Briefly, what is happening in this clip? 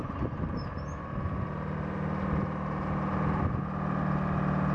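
Hein-Werner C12HD crawler excavator's diesel engine running steadily.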